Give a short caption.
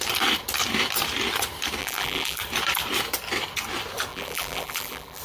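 A person chewing a mouthful of crunchy cereal with milk and marshmallows.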